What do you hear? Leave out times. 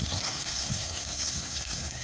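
Batter-coated banana-stem pieces deep-frying in hot oil in an iron kadai: a steady sizzle with many small crackles and pops.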